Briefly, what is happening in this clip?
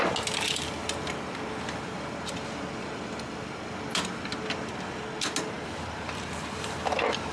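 Scattered metal clicks, clinks and knocks as a caravan coupling lock is unlocked with its key and taken off, and the drawbar is handled.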